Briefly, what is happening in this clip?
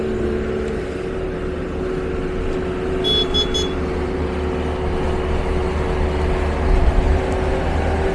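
Bobcat 773 Turbo skid steer's turbo diesel engine running as the machine drives and turns, its pitch steady with swells in loudness.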